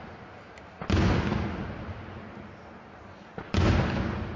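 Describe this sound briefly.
Aerial firework shells bursting.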